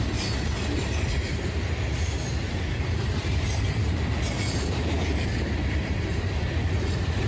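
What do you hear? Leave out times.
Freight train's rock hopper cars rolling past: a steady, loud rumble of steel wheels on the rails.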